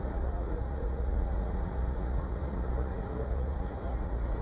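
Loud, steady rumble of city street traffic.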